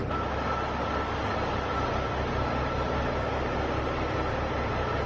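LiftMaster commercial overhead door operator switched to open: a click about half a second in, then the motor runs with a steady whine as the door goes up. A steady low rumble runs underneath throughout.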